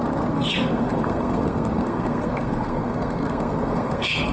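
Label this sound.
pigeon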